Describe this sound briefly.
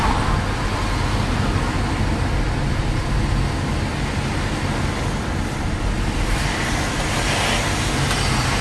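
Car driving, heard from inside the cabin: a steady low engine and tyre drone whose pitch shifts a little.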